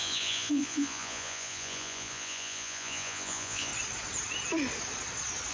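Outdoor rural ambience: a steady high-pitched insect drone with a few short bird chirps, and a single sharp click about three and a half seconds in.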